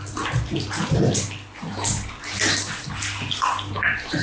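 A dog's wet mouth sounds, licking and smacking, coming as irregular short strokes, over a faint steady low hum.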